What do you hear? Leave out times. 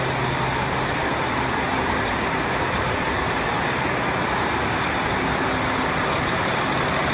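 Volvo D13C 500 hp turbo-diesel straight-six of a Volvo FH tractor unit idling steadily.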